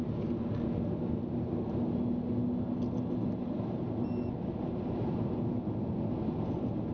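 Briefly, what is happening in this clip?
Steady road and engine noise inside a car cruising at motorway speed: a loud, even low rumble with a steady hum underneath.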